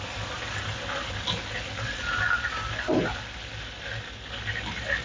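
Hot oil sizzling in a steel wok as battered beef strips are stirred and lifted out with a wire spider strainer during their second fry. Metal spatula and strainer clink and scrape against the wok a few times.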